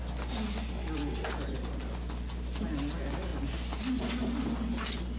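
Low, indistinct murmuring voices in a small meeting room over a steady electrical hum, with a few light clicks from items handled on the table.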